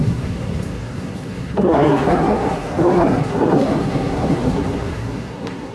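Thunderstorm sound of steady rain with rolls of thunder that swell suddenly about two seconds in and twice more soon after, then die away.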